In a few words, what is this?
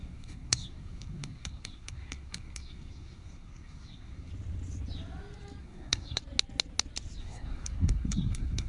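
lollipop handling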